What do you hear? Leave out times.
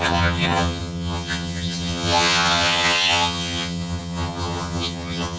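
Water-soaked sponges squeezed and pressed by hand in a sink of water.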